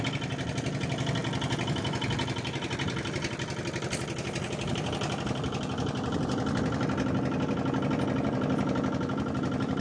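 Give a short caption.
A boat engine running steadily at a constant speed, an unbroken low drone that does not change pitch.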